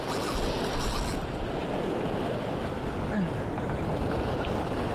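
Ocean surf washing steadily along a rocky shoreline, with wind buffeting the microphone.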